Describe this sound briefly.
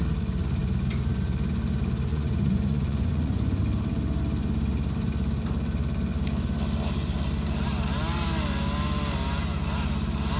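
Truck-mounted grapple saw crane's engine and hydraulics running steadily as the boom swings and the grapple closes on a tree trunk.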